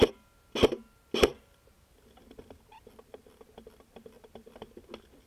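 Three airsoft rifle shots fired in quick succession, about half a second apart, followed by a scattered run of faint light ticks.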